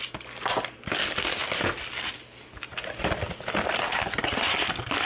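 Foil trading-card pack wrappers crinkling and rustling as they are handled, with many irregular sharp crackles.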